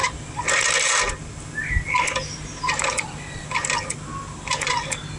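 Small hobby steam engine turning slowly and labouring, driving a shorted DC motor, so it is very hard to turn; its gearing gives sharp mechanical clicks about once a second, with a longer rattle about a second in.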